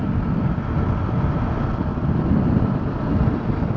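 Small motorcycle cruising steadily along a paved highway: a steady engine drone mixed with wind and road noise at the rider's camera.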